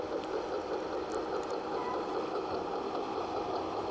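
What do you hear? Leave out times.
Engine sound from a 1/14-scale RC model vehicle's sound module, an idling diesel-style sound that pulses quickly and evenly.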